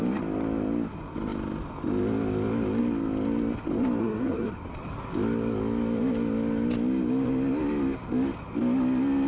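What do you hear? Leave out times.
Dirt bike engine revving up and down over and over as the rider works the throttle, with a few brief drops where the throttle is shut off.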